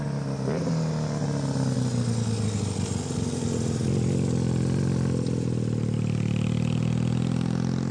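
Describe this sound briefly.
1970 Honda CD175 parallel-twin engine through new dual megaphone mufflers, ridden on the road.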